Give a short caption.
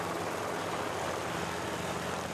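Light helicopter hovering low and flying across, its rotor and engine running steadily.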